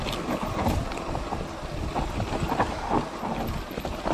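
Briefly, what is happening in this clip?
Mountain bike (Mondraker Foxy) descending a rocky, needle-covered trail: wind rushing over the camera microphone, tyres rolling over rocks and pine needles, and many quick clicks and rattles from the bike over the bumps.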